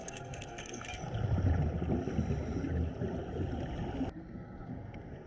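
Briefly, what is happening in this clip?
Scuba diving heard through an underwater camera: a muffled, steady rumble of regulator breathing and exhaled bubbles.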